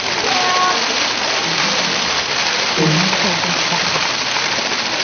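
A dense, overlapping clatter of many press cameras' shutters firing at a photo call, with faint voices murmuring briefly about half a second in and again midway.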